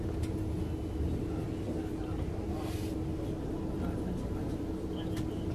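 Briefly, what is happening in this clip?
Tram running along a street, heard from on board: a steady low rumble from the wheels on the rails.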